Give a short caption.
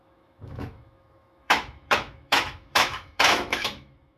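A 140-amp wire welder running .035 flux-core wire on a mower deck.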